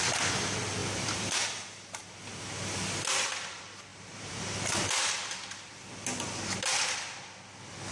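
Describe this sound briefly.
Automatic flat-surface labeling machine running: a steady motor hum from the conveyor.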